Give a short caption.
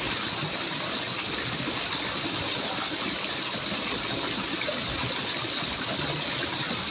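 Steady rushing hiss, like running water, even and unbroken throughout.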